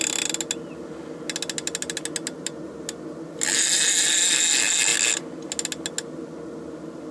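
Fishing reel's ratchet clicking rapidly in bursts as a hooked coalfish pulls line off the spool, the clicks running together into a continuous buzz for about a second and a half near the middle as the fish runs hard.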